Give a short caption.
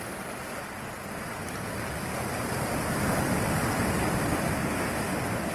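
Sea surf breaking and washing among boulders on a rocky shore.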